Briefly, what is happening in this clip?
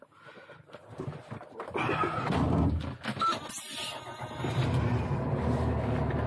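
Knocks and rustling in a truck cab as the driver gets into the seat.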